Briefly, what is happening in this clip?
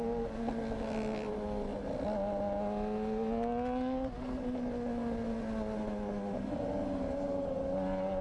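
Yamaha R6 599 cc inline-four engine breathing through an Austin Racing exhaust, heard from the rider's seat on the move.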